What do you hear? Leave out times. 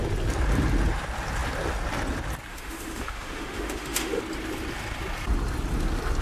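Land Rover Defender's engine and road noise heard from inside the cabin while driving on a gravel road, a steady low rumble.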